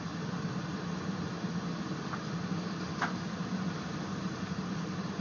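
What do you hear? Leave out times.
Steady low rumble of an E4 series Shinkansen train heard from inside the cabin as it rolls along a station platform, with a few faint clicks.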